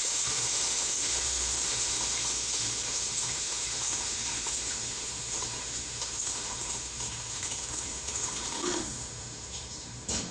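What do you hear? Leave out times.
Water poured from a kettle into a hot pot of fried rice and chicken, splashing and hissing as it hits the hot oil.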